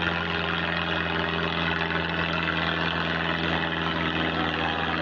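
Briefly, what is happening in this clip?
Tractor diesel engine running steadily at constant revs under heavy load, pulling a weight.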